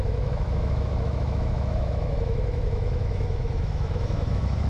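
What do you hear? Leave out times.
Motorcycle engine idling steadily.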